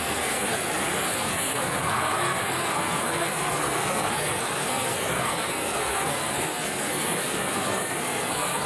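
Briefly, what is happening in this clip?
Steady rushing of a fast, muddy flood river, an even loud wash of water noise with no breaks.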